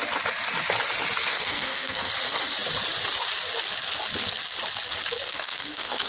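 Spice paste (masala) sizzling in hot oil in a steel kadai, stirred with a metal spatula that scrapes the pan now and then. There is a single sharp tap about six seconds in.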